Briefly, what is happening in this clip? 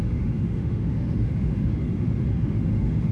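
Boeing 737-800 cabin noise on approach, heard from a window seat over the wing: a steady, even low rumble of engines and airflow.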